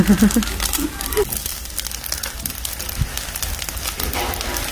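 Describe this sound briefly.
Seaweed fried rice crackling and sizzling in a hot metal pan with a steady patter of fine pops, the rice crisping against the pan.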